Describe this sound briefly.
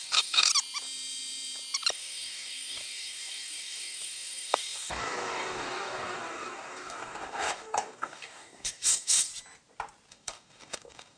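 Milling machine spindle drilling a small port hole into a wobbler steam engine cylinder block, with the bit squealing off and on over a steady high whine.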